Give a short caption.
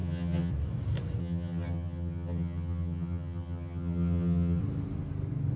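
A steady low background rumble.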